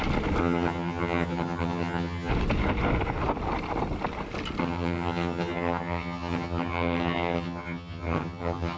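Orbea Rise mountain bike descending fast over loose stone: tyres crunching on rock and the bike clattering with many small knocks throughout, under wind rushing over the microphone.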